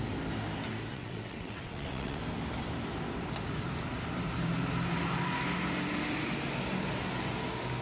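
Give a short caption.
Steady road-traffic noise with a low engine drone, over which two metal ladles clank and scrape against a large pan as a big batch of rice noodles is tossed.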